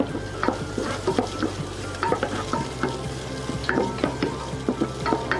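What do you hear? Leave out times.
Garlic and onion sautéing in hot oil in a pan: a steady sizzle broken by frequent sharp scrapes and taps of a wooden spatula stirring.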